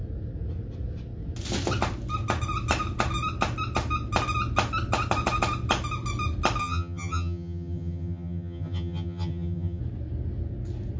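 Small dog chewing a squeaky plush toy, setting off a rapid run of squeaks, about four a second, for some five seconds. After that come a few faint chewing clicks.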